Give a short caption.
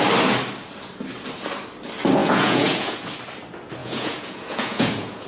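Clear plastic delivery-note pouch being peeled off a cardboard box and the paper slips inside pulled out: a run of rustling, tearing scrapes.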